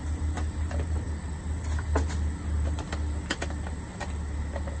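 Kitchen scraps being shaken and tapped out of a small plastic container into a plastic compost bucket: a scatter of light taps and clicks over a steady low rumble.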